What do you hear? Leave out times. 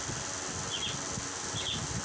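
Small birds chirping.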